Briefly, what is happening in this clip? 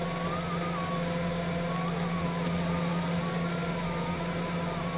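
Baking soda cakes being crushed and crumbled by hand, soft gritty crunching and powder sifting through the fingers, over a steady low background hum.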